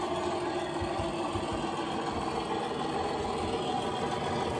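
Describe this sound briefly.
Sound-fitted model Class 37 diesel locomotive playing a steady diesel engine sound through its small onboard speaker as it runs.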